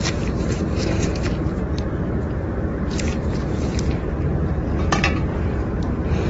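Low steady hum of room noise with faint scattered clicks and crackles, about a dozen short ones spread through the stretch.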